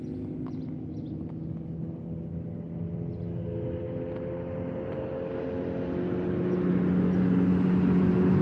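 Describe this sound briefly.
A motorboat passing on the river.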